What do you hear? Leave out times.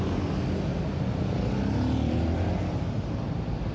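Busy city street traffic: a steady stream of motor scooters and cars passing close by, their engine notes rising and falling one after another.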